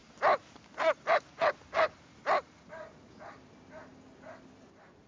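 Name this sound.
dog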